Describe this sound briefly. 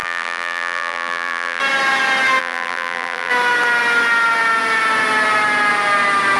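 Turbocharged Honda B18 four-cylinder on a chassis dyno, its high-pitched note falling slowly and steadily as the engine winds down after a pull.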